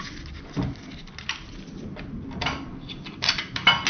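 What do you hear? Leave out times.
Irregular metal clinks and light knocks as a steel accessory-drive bracket, its bolts and spacers are handled and fitted against an engine's cylinder head.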